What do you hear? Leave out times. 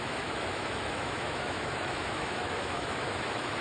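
Rainwater pouring through the roof into a flooded subway station, a steady rushing hiss with no let-up.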